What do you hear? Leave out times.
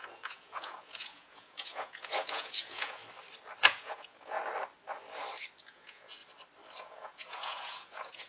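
Hands handling a laptop's battery and open plastic chassis: scattered light clicks, taps and brief scraping rustles.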